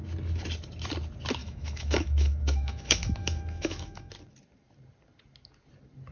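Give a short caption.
Homemade cardboard slider-crank model being turned by hand at its paper-clip crank.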